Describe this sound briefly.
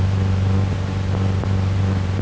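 Steady low hum and hiss of an old film soundtrack with no narration.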